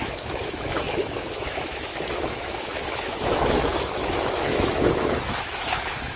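Wind noise on the microphone over small wind-driven waves lapping at a lake's rocky edge. The water sound swells a little about halfway through.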